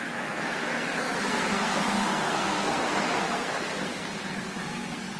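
A car passing by out of sight, its tyre and engine noise swelling to a peak about one and a half seconds in and fading away over the next few seconds.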